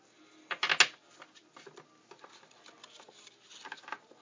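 Pokémon trading cards being handled: a brief rustle about half a second in, then a few faint ticks near the end.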